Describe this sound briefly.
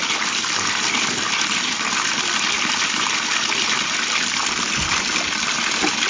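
Water gushing steadily from an outdoor tap into a plastic bucket and spilling over onto the concrete slab.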